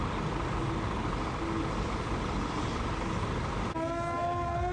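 Heavy-vehicle noise, a loud steady rumble with no clear pitch. About four seconds in it cuts abruptly to a long, steady held tone.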